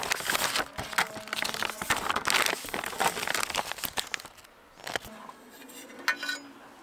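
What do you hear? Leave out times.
Meal-kit packaging, a foil-lined paper bag and plastic pouches, crinkling and crackling as it is torn open and handled.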